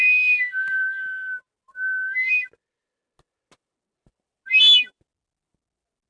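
A whistle blown in three high, warbling calls: a long one of about two seconds that shifts up and back down in pitch, a shorter one just after, and a loud short blast about four and a half seconds in.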